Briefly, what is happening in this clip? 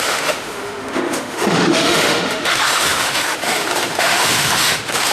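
A plastic sack of Korean radishes being cut open and the radishes tumbling onto a washer's brush rollers, with rustling and irregular knocks.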